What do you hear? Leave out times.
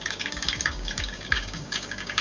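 Mustard seeds spluttering in hot oil in a small steel tempering pan.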